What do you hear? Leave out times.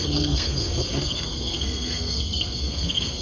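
Steady chorus of night insects singing.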